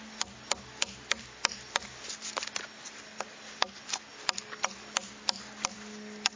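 Large chopping knife striking into a log, a steady run of sharp chops about three a second as the blade bites into the wood.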